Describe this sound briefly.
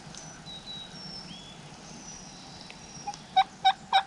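Turkey yelping, a quick run of about six sharp notes.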